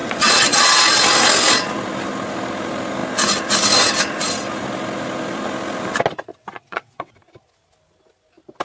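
Homemade table saw running, its circular blade growing louder twice as it rips through wood strips, then cutting off about six seconds in. Afterwards there are light knocks and a brief scrape as the cut wood pieces are handled on the saw table.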